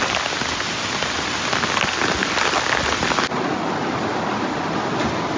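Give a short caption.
Heavy downpour of rain falling steadily, with a few sharp drip taps standing out.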